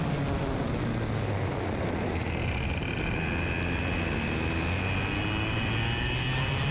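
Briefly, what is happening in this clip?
Two-stroke IAME KA100 kart engines heard onboard. The kart's own engine rises and falls in pitch through the corners.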